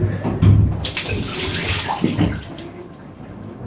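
Water from a running tap splashing into a bathroom sink, loudest for about a second and a half starting about a second in, as shaving lather is rinsed off a freshly shaved head.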